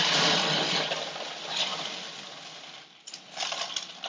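Grow-bed media pebbles poured from a bag into a plastic grow bed, a dense clattering pour that tails off over about three seconds. It is followed by a few shorter shakes of the bag near the end.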